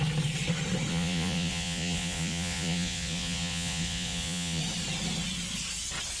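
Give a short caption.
Engine-driven high-pressure drain jetter.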